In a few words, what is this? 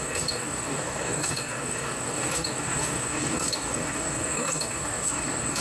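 machine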